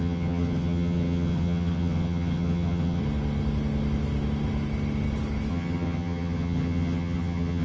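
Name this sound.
machine hum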